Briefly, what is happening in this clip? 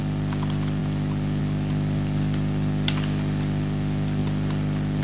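Steady electrical hum with a few scattered faint clicks from computer keyboard keystrokes as a word is typed.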